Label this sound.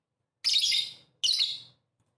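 lovebird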